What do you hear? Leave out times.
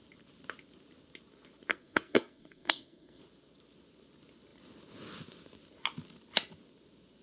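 Small red plastic makeup container being twisted open and handled.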